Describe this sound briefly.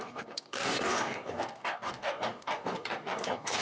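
Steel ceiling sheet being worked by hand: a fast, irregular run of crisp clicks and crunches.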